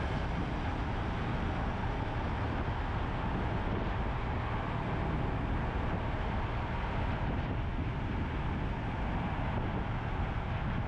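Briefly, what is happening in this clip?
Steady road and traffic noise heard from a motorcycle riding through city streets, with a heavy low rumble and no breaks or sudden sounds.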